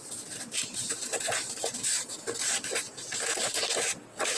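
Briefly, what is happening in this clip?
Paper sticker sheets and journaling strips being handled and shuffled by hand: a dense, irregular rustling and flicking of paper.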